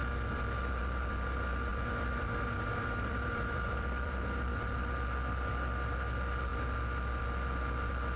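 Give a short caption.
Laydown enduro racing kart's engine running flat out at a steady high pitch, heard on board.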